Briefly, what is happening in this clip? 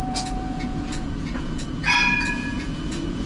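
Siemens Combino tram running, heard from the driver's cab.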